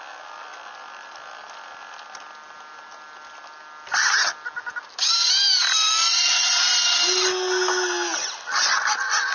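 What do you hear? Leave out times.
A steady low hum with faint steady tones.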